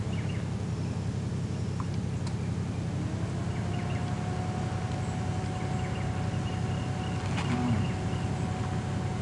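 Suzuki Jimny engine running low and steady as it crawls up a steep rutted dirt track, with a faint steady whine coming in about halfway and a brief knock a little later. Birds chirp now and then.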